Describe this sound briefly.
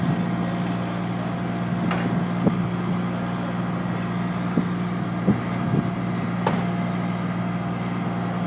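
Fire truck's diesel engine running steadily with a constant low hum, with a few short sharp knocks scattered through it.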